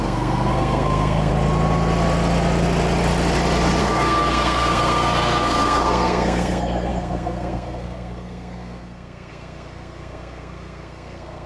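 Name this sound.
generator engine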